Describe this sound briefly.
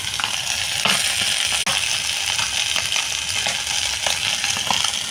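Small whole fish shallow-frying in hot oil in a pan: a steady sizzle with sharp pops scattered through it.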